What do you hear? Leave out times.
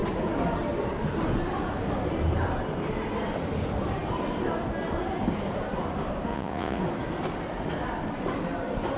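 Busy underground station passage: many people's footsteps clicking on a tiled floor, with background voices of passersby, in a reverberant hall.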